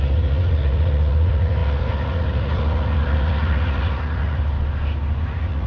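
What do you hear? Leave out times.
Long Island Rail Road diesel train passing close by: bilevel coaches roll past with rapid wheel clicks over the rail joints.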